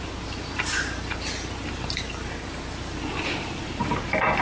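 A person faintly chewing a mouthful of crisp, cheesy birria quesadilla, with a few soft mouth clicks scattered through.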